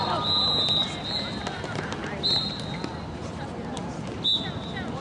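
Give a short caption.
Handball game sounds on a hard court: players' voices calling out during play, several short high-pitched squeaks.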